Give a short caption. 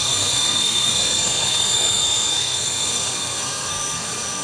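Esky Honey Bee CP2 electric RC helicopter flying close by: a steady high-pitched whine from its electric motor and gears, with the whir of the main rotor.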